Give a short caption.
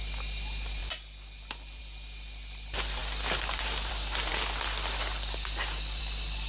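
Forest ambience with a steady high insect drone, broken by scattered light clicks and rustles of sticks, vines and leaves being handled.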